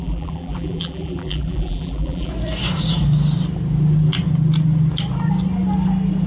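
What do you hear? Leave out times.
Close-up eating sounds of chicken biryani eaten by hand: chewing and biting with many short, sharp wet mouth clicks.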